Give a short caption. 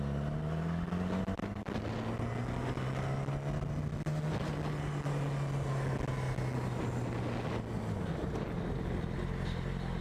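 2007 Yamaha R6 inline-four running through a Leo Vince aftermarket exhaust.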